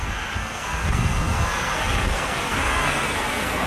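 A pickup truck driving past close by, its engine and tyre noise swelling to a peak about three seconds in and then easing off.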